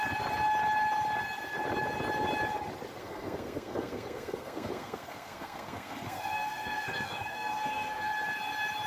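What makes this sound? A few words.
train horn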